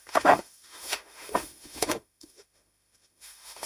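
Pages of a large, heavy art book being turned and handled: a few short papery rustles and swishes, the sharpest near the end.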